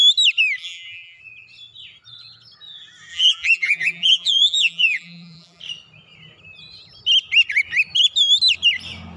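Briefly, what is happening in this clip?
Oriental magpie-robin (kacer) singing in repeated bursts of rapid, varied whistled notes.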